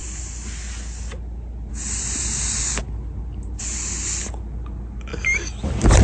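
Three hissing draws on a disposable vape, each about a second long, with a loud burst of noise near the end.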